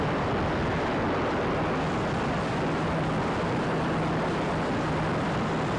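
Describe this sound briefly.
Loud, steady wind rush and airflow noise on the microphone of an onboard camera riding on an RC glider in flight.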